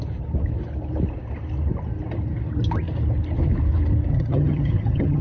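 Wind rumbling on the microphone, with scattered small clicks and taps from hands handling a small item.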